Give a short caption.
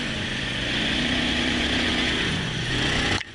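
Boat's outboard engine running at speed, its pitch dipping and rising again several times as the throttle is eased off and opened.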